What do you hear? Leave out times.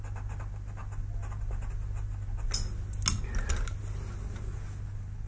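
Pastel pencil scratching on paper in short, irregular strokes, a few of them louder and sharper, over a steady low hum.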